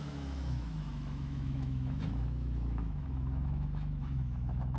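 BMW E36 328i straight-six running through a new single-pipe exhaust, its engine note stepping up and down a little under light throttle.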